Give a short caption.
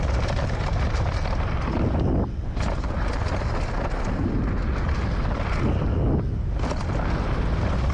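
Mountain bike descending a dirt downhill trail at speed: a steady rush of wind on the microphone mixed with the rumble and rattle of knobby tyres, chain and suspension over dirt, wooden boardwalk planks and leaves, with a few brief lulls.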